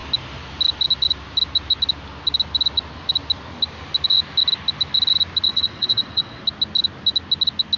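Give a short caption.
Clear-Pulse Mr. Gamma A2700 radiation dosimeter's buzzer chirping in short high beeps at irregular, random intervals, sometimes in quick clusters.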